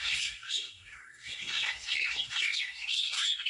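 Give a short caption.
A mixed flock of house crows and mynas squawking and chattering in bursts as they squabble over food, with short pauses between bursts.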